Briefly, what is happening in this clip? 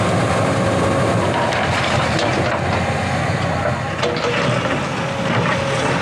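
Excavator demolition grab tearing apart a timber-framed house: wood cracking and splintering, and brick and masonry rubble breaking and clattering, in a dense run of cracks and knocks. The machine's engine runs steadily underneath.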